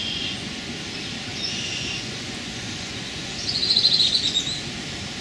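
Small birds chirping, with a louder fast trill about three and a half seconds in, over a steady low background rush.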